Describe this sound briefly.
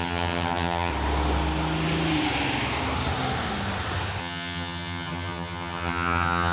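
Cars passing on a wet road.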